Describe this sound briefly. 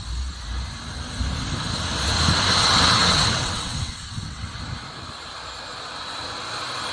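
A 4x4 SUV's engine running as it works in deep snow.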